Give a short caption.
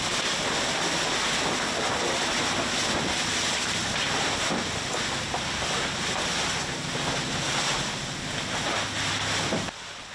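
Bedding rustling and swishing as a duvet and a light blanket are pulled straight and shaken out over a bed.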